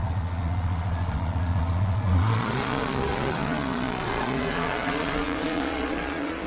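Monster truck's supercharged V8 idling with a deep hum, then about two and a half seconds in revving hard as the truck launches, its pitch sweeping up sharply and holding high, still climbing slowly, as it drives down the start ramp.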